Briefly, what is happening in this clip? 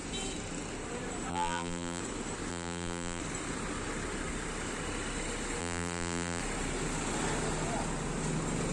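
Busy traffic and engine noise with voices, broken by short vehicle horn toots a few times.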